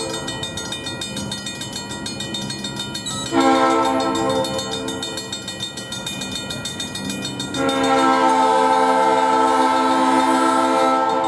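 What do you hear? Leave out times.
Train horn sounding long blasts for a grade crossing.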